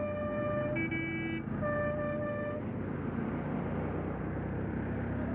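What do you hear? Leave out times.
Yezdi Roadster single-cylinder motorcycle engine running under way in traffic.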